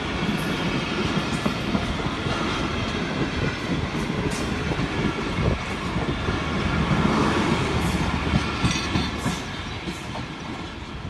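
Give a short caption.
Pakistan Railways passenger coaches rolling past close by, the wheels clattering over rail joints over a steady rumble.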